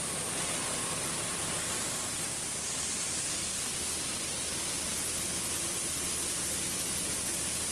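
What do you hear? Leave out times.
John Deere 4400 combine running steadily while unloading soybeans through its auger into a grain truck: a constant machine drone under a hiss of pouring grain.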